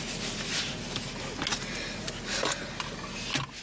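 A few sharp clicks or taps inside a car cabin, the loudest two about two and a half and three and a half seconds in, over a steady low hum.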